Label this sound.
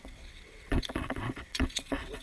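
zipline trolley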